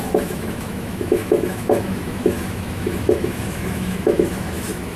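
Marker pen writing on paper: a handful of short, faint strokes as the words are written out.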